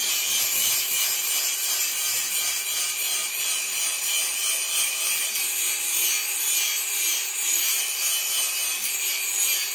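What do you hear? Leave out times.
Angle grinder with an abrasive cut-off disc cutting through steel.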